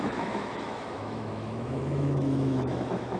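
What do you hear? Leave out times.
Road traffic going through an intersection.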